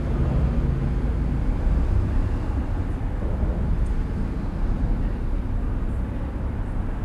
Bösebrücke, Bornholmer Str., Berlin, Deutschland - under bridge, ambience
Bornholmer Str., Berlin, ambience under bridge, trains, bikes, pedestrians
(Tascam DR100MK3, DPA4060)
24 August 2022, ~21:00